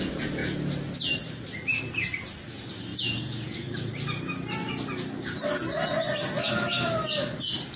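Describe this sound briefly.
Long-tailed shrike (cendet) singing.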